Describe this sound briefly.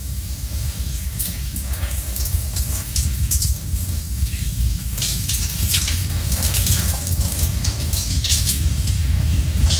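Shower running, its water spraying and splashing, over a deep low rumble that grows steadily louder.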